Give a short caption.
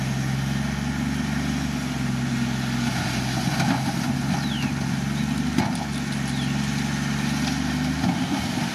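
Diesel engine of heavy earthmoving equipment running steadily at a constant speed.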